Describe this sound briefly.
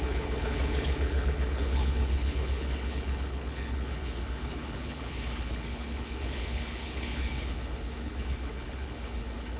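Diesel freight locomotive's horn.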